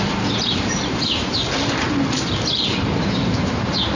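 Small birds chirping: a string of short, high chirps, each falling in pitch, repeated every half second or so, over a steady low hum.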